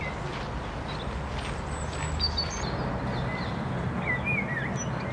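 European robin singing: scattered high, thin notes and short twittering phrases, some gliding or curling in pitch. Underneath is a steady low background rumble.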